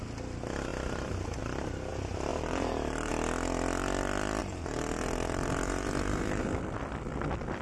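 Motorcycle engine running under way. Its note rises, cuts out briefly about halfway through, then picks up again.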